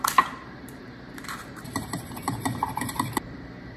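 Light clicks and scrapes of a tiny spoon against a small ceramic bowl while stirring: a few sharp clicks at the start, then a run of small ticks from about one and a half seconds in until near the end.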